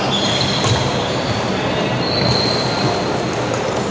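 Steady noise of a busy badminton hall, with high-pitched squeaks of court shoes on the wooden floor, twice, each up to a second long. A single sharp tap near the end.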